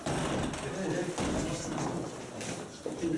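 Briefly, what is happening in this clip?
Commotion of several voices at once.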